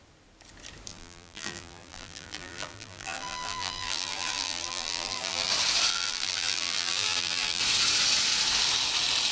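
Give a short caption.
Scalextric slot cars running round the track, their small electric motors whirring with a rattling buzz from the gears and pickups.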